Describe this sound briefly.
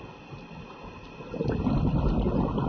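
Scuba diver's regulator breathing underwater.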